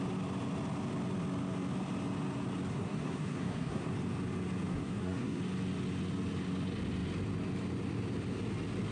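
Rice combine harvester running at working speed: a steady engine drone together with the rushing of the threshing drum, as threshed straw and chaff blow out of the rear discharge.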